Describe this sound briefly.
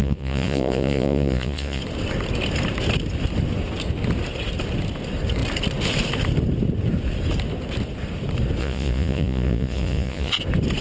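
Downhill mountain bike running fast over a forest dirt trail: a steady loud rumble of wind buffeting the action-camera microphone mixed with tyre and frame rattle, with a few sharp knocks as the bike hits bumps.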